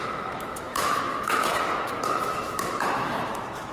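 Pickleball rally: sharp pops of paddles striking the hollow plastic ball, about four hits with two quick pairs, each followed by a short ring.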